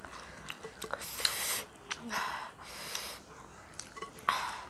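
Close-up eating sounds from people eating rice and curry with their hands: small mouth and finger clicks, with several short breathy sniffs, the noses running from the spicy mutton curry.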